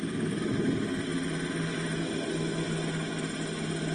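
Coast Guard rescue helicopter flying low overhead: the steady noise of its rotor and turbine engines, with a constant drone settling in about a second in.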